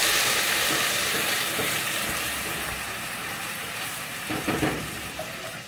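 Browned ground meat sizzling in a pot as canned peeled tomatoes are poured in and stirred with a spatula, the sizzle dying away steadily as the wet tomatoes cool the pan. A short cluster of knocks about four and a half seconds in.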